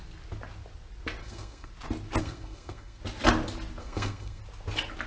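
Footsteps scuffing and knocking unevenly in a small enclosed space, with a louder knock or scrape nearly three and a half seconds in, over a low steady rumble.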